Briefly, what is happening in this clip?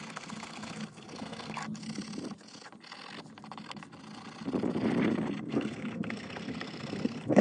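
Small steel wire brush scrubbing rust off a skeleton key against a wooden board: a scratchy, rasping scrub with clicks.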